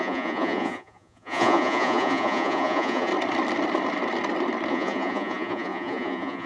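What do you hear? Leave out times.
Electric paint-pour spinner turntable whirring steadily as it spins a freshly poured ceramic tile, to fling the paint outward.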